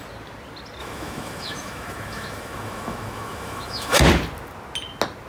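A 7-iron strikes a golf ball off a hitting mat: one sharp, loud crack about four seconds in, after a quiet set-up, followed by a few faint taps.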